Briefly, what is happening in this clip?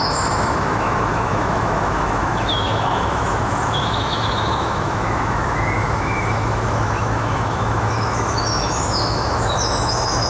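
Steady low rumble of overhead road traffic.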